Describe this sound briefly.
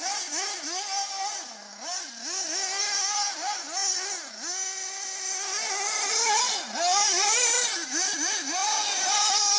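Thunder Tiger EB4 S3 1/8-scale nitro RC buggy's small glow engine revving up and down as it is driven, its pitch rising and falling repeatedly and dropping back to idle between bursts.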